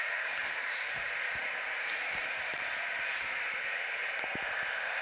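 Steady hiss of a low-quality recording, with a few faint high ticks about a second apart.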